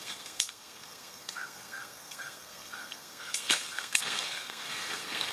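Nylon tent fabric and mesh netting rustling and flapping as a one-person bed-net tent is collapsed, with a few sharp clicks and snaps, the loudest about 3.5 s in. In the middle a bird calls a short repeated note about twice a second.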